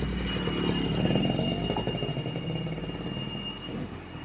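Heavy ten-wheel diesel truck's engine running under load as it turns, swelling about a second in and easing off toward the end, with a thin steady high tone over it.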